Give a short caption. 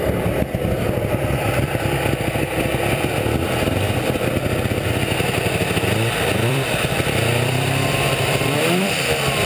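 1972 Ski-Doo T'NT 775 snowmobile's two-stroke twin running under way, its pitch rising and falling with the throttle several times.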